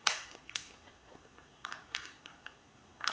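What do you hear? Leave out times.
Plastic-foil wrapper of a Kinder Joy egg crinkling and tearing as it is peeled off by hand. It comes as several short bursts of crackling with quiet pauses between them.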